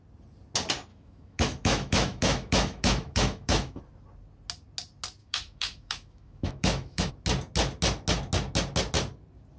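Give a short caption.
Light, rapid hammer taps on the laminated iron core pieces as they are driven into the field coil of an old electric chisel.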